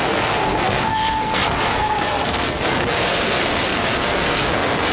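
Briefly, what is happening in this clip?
Steel hyper roller coaster train running at speed, with a loud rush of wind on the microphone and the rumble of the train on its track. Riders' drawn-out screams rise and fall again and again over the noise.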